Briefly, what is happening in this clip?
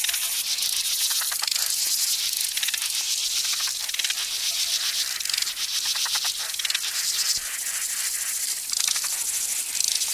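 Insect chorus ambience.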